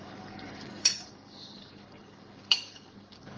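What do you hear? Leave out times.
Steel spoon clinking against a plate several times, at uneven gaps, as boiled liver pieces are scraped off it into a wok, with the liver's cooking water pouring in underneath.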